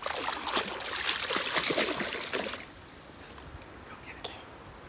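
A border collie splashing and paddling through creek water. The splashing is busy for the first three seconds, then settles to a quieter wash of water.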